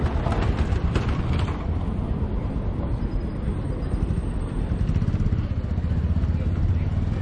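Street traffic ambience: a steady low rumble as a car and a delivery motorbike move slowly along a paved street.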